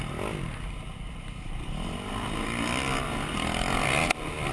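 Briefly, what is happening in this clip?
Dirt bike engine revving hard as it accelerates up the track.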